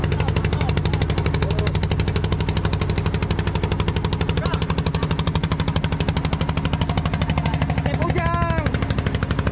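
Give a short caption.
Fishing boat's engine running steadily under way, a fast even chugging with a strong low rumble.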